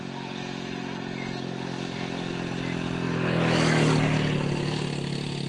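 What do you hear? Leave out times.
A motor vehicle's engine passing by.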